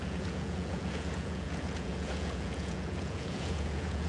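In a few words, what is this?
boat engine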